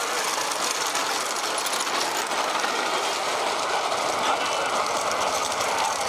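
Bullock carts racing along a road: a steady, loud rattling clatter of cart wheels with a rushing noise.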